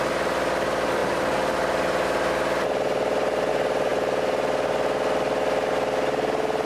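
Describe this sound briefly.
A steady engine or machine running.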